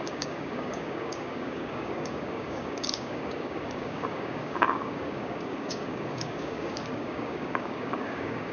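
Pomegranate arils being pried loose from the pith by hand: soft squishing and tearing with scattered small ticks of seeds dropping onto a plate, over a steady background hiss.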